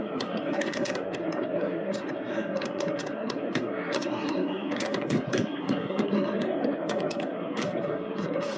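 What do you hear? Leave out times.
Plastic LEGO bricks clicking and snapping together as small pieces are handled and pressed onto a model car: irregular small clicks in scattered clusters, over a steady faint hum.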